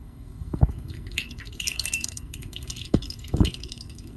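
A metal utensil beating milk in a glass measuring jug, clinking quickly and repeatedly against the glass from about one and a half seconds in, with a few dull knocks.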